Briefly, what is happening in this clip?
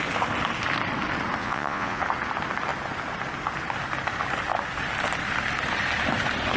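Tyres crunching and crackling over loose gravel as a BMW X5 SUV drives slowly past, with a dense run of small stone pops and its engine running low underneath.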